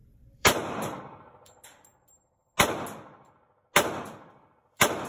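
Four single shots from a Glock pistol at an indoor range, unevenly spaced, each followed by a short echo off the range walls.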